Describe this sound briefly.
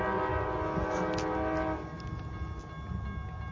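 Amtrak passenger locomotive's air horn sounding three long blasts, a chord of steady tones with short gaps between, over the low rumble of the approaching train; the horn is blown as the warning for a grade crossing.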